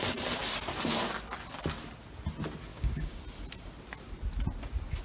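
Handling noise: a rustle for about two seconds, then scattered light clicks and taps over a low rumble.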